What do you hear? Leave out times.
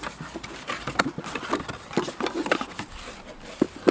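Cardboard box being opened and handled, with paper rustling and flaps scraping, as a round metal cook pot is lifted out.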